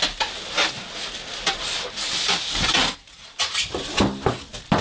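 Polystyrene packing and a cardboard box rubbing and scraping as a boxed air compressor wrapped in a plastic bag is pulled out, with several sharp knocks in the last two seconds.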